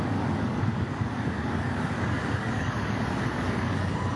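Steady road traffic noise from vehicles on a city street, a dense rumble and hiss that swells up at the start and then holds level.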